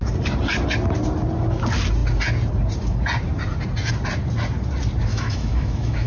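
Miniature Schnauzer panting in short, irregularly spaced breaths over a low steady rumble.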